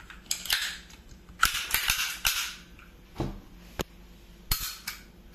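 Makarov pistol's action worked by hand: short metallic sliding sounds, a dull knock, then a few sharp clicks, the loudest near the end. This is the safety lever being flicked off and the trigger dry-fired as a check shot, with the magazine already out.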